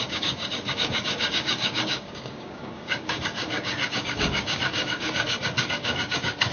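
A wooden carving being filed by hand: quick, even back-and-forth strokes, about four or five a second, with a pause of about a second after two seconds.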